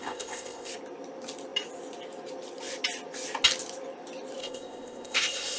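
Paper envelopes being handled: soft rustles and light taps as hands set a small handmade envelope onto a glued flap and press it flat. A faint steady hum runs underneath.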